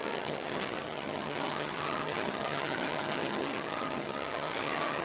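Steady rushing outdoor background noise, likely wind on the microphone, with an indistinct murmur of voices from people around.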